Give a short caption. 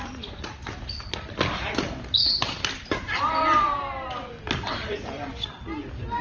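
Badminton rally: sharp clicks of rackets striking a shuttlecock again and again, echoing in a large hall.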